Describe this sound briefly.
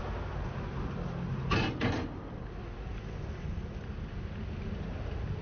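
Steady low rumble of a bicycle ride with road traffic alongside.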